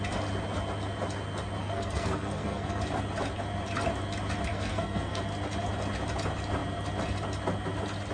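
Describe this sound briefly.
Beko front-loading washing machine in its wash phase, the drum motor humming steadily as the wet, sudsy load tumbles, with a constant clatter of small clicks and rattles.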